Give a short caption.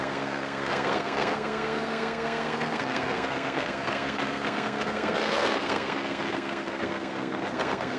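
125 cc four-stroke racing motorcycle engine heard from onboard at speed, its note rising and dropping in steps as it is revved through the gears. A steady rush of wind runs underneath, with two brief louder gusts.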